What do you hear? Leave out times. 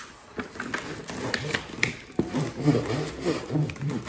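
Hands rubbing and pressing a glued paper sheet onto a cardboard box.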